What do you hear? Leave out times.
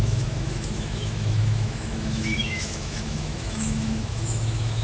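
Bricks knocking and scraping against each other as they are set in place as edging, with handling noise on plastic sheeting.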